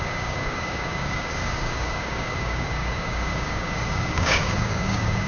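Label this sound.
recording hiss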